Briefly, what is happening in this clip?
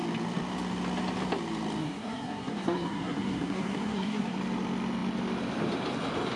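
A heavy machinery engine running steadily, mixed with the clatter of bricks and debris being moved.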